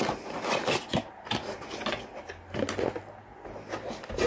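A perfume's cardboard box and packaging being handled and opened: a string of light clicks, taps and rustles at uneven spacing.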